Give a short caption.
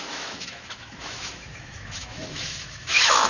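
A wooden window shutter being handled and pressed into its frame.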